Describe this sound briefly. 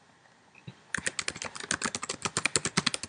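Typing on a computer keyboard.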